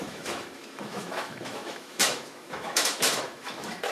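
A few sharp knocks and shuffling: footsteps and handling on wooden basement stairs in the dark.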